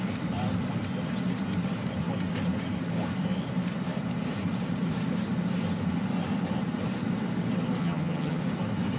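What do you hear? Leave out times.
Steady engine and road drone heard from inside the cabin of a Jeep Liberty driving slowly on a snow-covered road.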